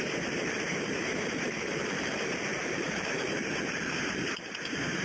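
Small airplane's engine and cabin noise, a loud steady drone heard over a cell phone line, with a brief dip just before the end.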